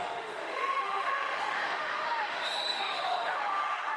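Gym crowd noise at a youth basketball game: spectators talking and calling out in a large echoing hall, with a basketball bouncing on the hardwood court. About two-thirds of the way through comes one short, high referee's whistle.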